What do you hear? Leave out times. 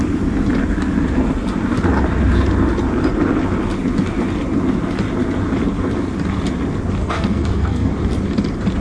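00-gauge model train running on the layout: a steady low rumble of the wheels and motor, with small clicks as the wheels pass over rail joints and pointwork.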